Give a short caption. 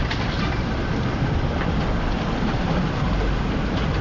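Toyota SUV rolling slowly over loose steel grating laid across a flooded river crossing: a steady rush of fast-flowing water and low vehicle rumble, with a few short metal clanks as the tyres go over the grating.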